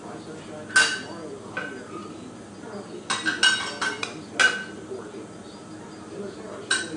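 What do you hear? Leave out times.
Metal measuring cups and utensils clinking against each other.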